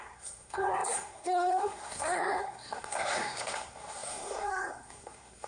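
A young child's wordless vocal sounds: several short, high-pitched calls with rising and falling pitch during a tug of war.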